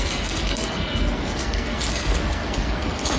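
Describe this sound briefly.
Thin plastic packaging bag crinkling and rustling in the hands, with scattered small crackles, as a lens cap is pulled out of it.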